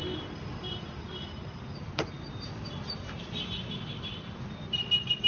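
Steady street traffic noise with short high tones scattered through it. A single sharp click comes about halfway, and a quick run of sharp clicks with a high ringing tone comes near the end.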